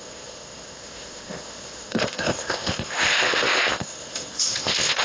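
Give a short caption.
Handling noise from a phone or tablet being picked up and carried.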